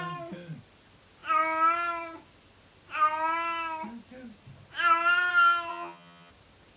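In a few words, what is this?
cat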